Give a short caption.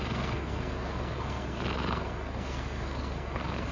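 Domestic cat purring steadily close up while being stroked.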